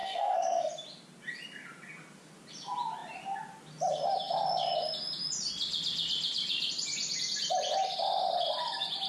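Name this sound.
dove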